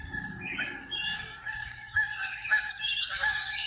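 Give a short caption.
Many birds calling and singing together, a dawn chorus, over a steady high tone.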